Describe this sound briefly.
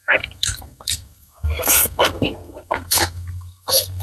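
A person chewing fried fish and fried rice eaten by hand, with many short, irregular mouth smacks and crisp crunches.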